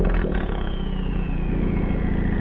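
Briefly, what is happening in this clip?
Mk3 Ford Focus ST's turbocharged 2.0-litre four-cylinder idling through an AWE aftermarket exhaust, heard close at the twin tailpipes.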